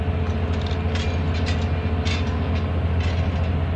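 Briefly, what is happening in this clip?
Steady low engine drone of the car ferry William Frankland running at its landing ramp.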